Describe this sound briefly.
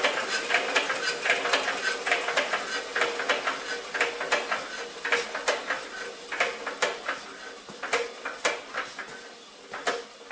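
Metro 6/1 Listeroid single-cylinder diesel engine coasting down after its fuel is shut off: a rapid metallic clatter that slows and fades.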